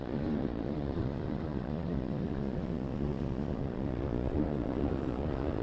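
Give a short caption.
Ocean surf washing over a rock ledge, steady and close, with wind buffeting the microphone.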